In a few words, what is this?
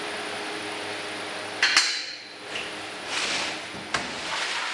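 meat hooks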